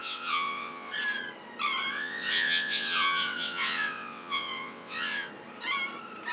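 Playground swings squeaking as they swing back and forth on their chains, a high squeak about every half second, with one longer squeal falling slowly in pitch in the middle.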